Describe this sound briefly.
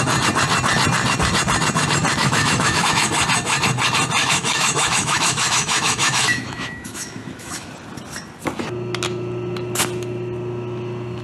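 Hand file rasping back and forth in quick, even strokes across a TIG-welded aluminum cooling fin on a Triumph Tiger Cub cylinder head, working the weld build-up down to shape.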